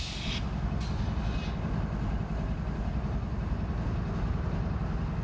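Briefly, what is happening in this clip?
GE ES44DC diesel-electric locomotive's V12 engine running steadily while the locomotive stands still: a loud, deep, even drone.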